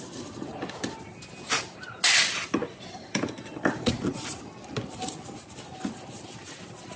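Light clicks and knocks of objects being handled, with one louder, short noisy sound about two seconds in and a few smaller knocks soon after.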